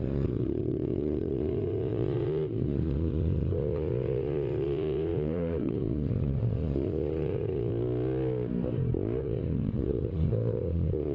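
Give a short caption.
Honda CRF50 mini dirt bike's small single-cylinder four-stroke engine heard from on board while riding, revving up and easing off again and again.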